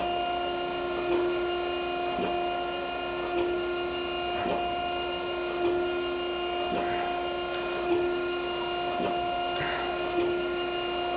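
Okamoto ACC-1224DX hydraulic surface grinder running its automatic grinding cycle, the wheel feeding down a thousandth per pass. The hydraulic drive and wheel spindle give a steady hum, and a light knock comes a little under once a second with each table stroke.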